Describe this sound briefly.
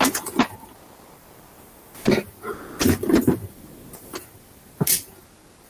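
Scattered clicks and knocks of materials and tools being handled on a craft workbench.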